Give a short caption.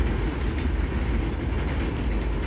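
Long passenger train rumbling and clattering across a concrete viaduct, the sound fading steadily as the train moves away.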